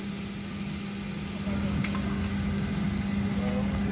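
Steady cabin drone of a Boeing 737-800 in cruise, engine and airflow noise with a low steady hum, growing slightly louder about one and a half seconds in. Faint voices sit under it.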